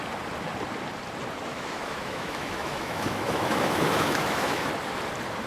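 Ocean surf washing on a beach: a continuous rushing of waves that swells louder about three seconds in, then eases off.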